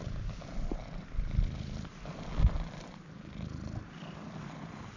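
Domestic cat purring close to the microphone, a low continuous rumble, with one soft thump about two and a half seconds in.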